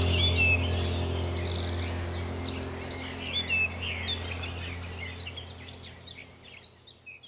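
Many small birds chirping and whistling over a steady low drone, the whole soundscape fading out gradually to near silence.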